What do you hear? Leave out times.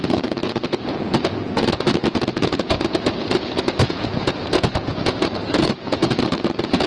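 Aerial fireworks display in a dense barrage, shells bursting and crackling in rapid succession with no letup.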